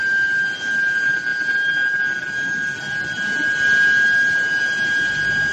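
Steel billet induction heating furnace running: a steady high-pitched whine with fainter higher tones above it, from the energised induction coils, over a continuous rumbling noise of the roller line and motors.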